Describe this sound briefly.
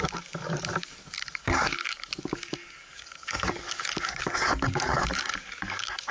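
Rustling, crinkling and clicking of a tree climber's gear bag and metal carabiners being rummaged through for kitty treats.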